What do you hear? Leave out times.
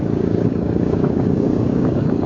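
Motor vehicle engine running at a steady speed while travelling, a continuous low drone that stays even throughout.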